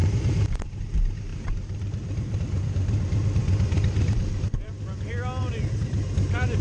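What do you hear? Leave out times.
Motorcycle engines idling steadily, a low even rumble.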